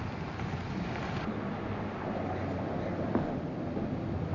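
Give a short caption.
A Chevrolet Silverado pickup's door shuts with a thud.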